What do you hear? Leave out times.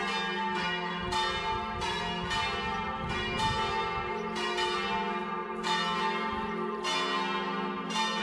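A four-bell church peal, the largest bell in G-flat, swinging in a full peal for midday.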